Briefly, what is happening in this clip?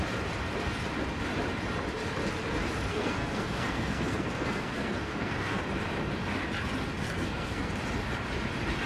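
Freight train of tank cars and covered hoppers rolling past, its steel wheels clicking steadily over the rail joints.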